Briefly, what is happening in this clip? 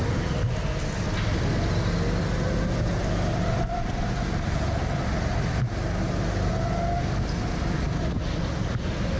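Go-kart engines running hard, heard from onboard the kart. The engine note rises several times as the kart accelerates out of corners, over a constant low rumble.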